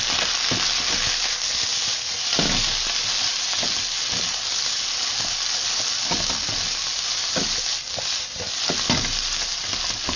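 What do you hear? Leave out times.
Canned mackerel and sliced onion sizzling in oil in a nonstick frying pan, stirred with a spatula that knocks and scrapes on the pan.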